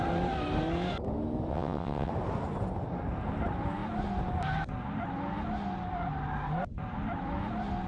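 Car engine revving up and down over and over, its pitch rising and falling several times, as a sedan drifts in circles on snow, with the rushing hiss of the tyres spinning through the snow underneath.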